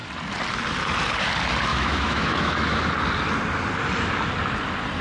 Soundscapes > Urban
Car passing Recording 30
Cars, Road, Transport